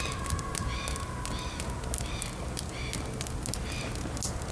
Brussel, België - raindrops
This is the sounds of raindrops falling out of a rainpipe.
België - Belgique - Belgien, European Union, 25 March 2013